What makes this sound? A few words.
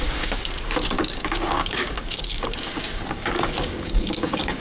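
metal fasteners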